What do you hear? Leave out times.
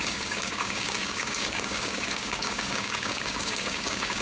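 Meat stew sizzling and crackling steadily in a hot aluminium pot, while it is stirred with a wooden spoon.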